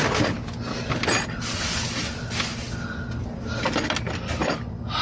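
Sharp clicks and knocks of tools or parts being handled under a car during an oil change, over a steady low hum. There is a cluster at the start, one about a second in, several near four seconds, and the loudest just before the end.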